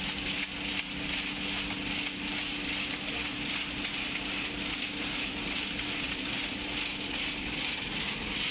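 Steady factory machinery noise: a continuous hiss with a low, even hum underneath.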